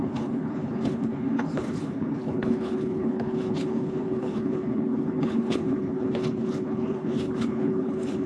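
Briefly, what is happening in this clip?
Chef's knife chopping smoked duck into small pieces on a wooden cutting board.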